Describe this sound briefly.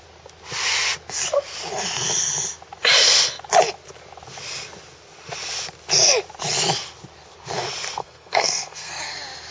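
Baby's breathy vocalising: short huffs, squeals and coos coming irregularly, a dozen or so, some sliding briefly in pitch, over a faint steady low hum.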